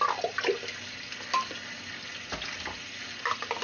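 Water being poured into a plastic toy-track basin, splashing and gurgling, with a few short splashes scattered through.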